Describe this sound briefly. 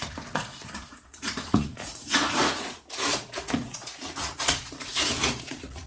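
Cardboard shipping box being torn open by hand: irregular bursts of ripping and rustling cardboard and tape.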